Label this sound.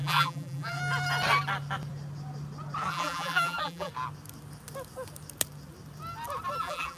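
goose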